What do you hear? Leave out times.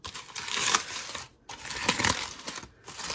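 Aluminium foil crinkling and rustling as it is pulled open by hand from around baked potatoes, in three spells with two short pauses.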